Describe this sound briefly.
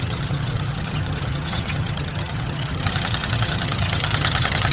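Playing card clipped to a bicycle's front fork with a clothespin, flapping against the turning spokes.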